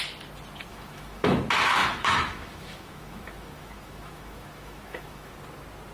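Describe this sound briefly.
Metal hand tools being handled and set down on a wooden workbench: a few light clicks.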